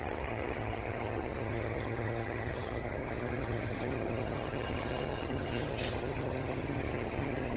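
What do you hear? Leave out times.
Steady rumble of a passing train, with strong wind buffeting the microphone.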